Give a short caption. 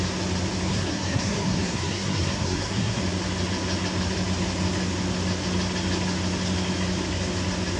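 A steady, low mechanical hum that runs unbroken.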